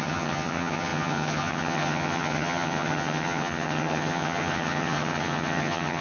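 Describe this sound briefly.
Rice combine harvester running at working speed while cutting and threshing: a steady engine drone under a dense mechanical rattle.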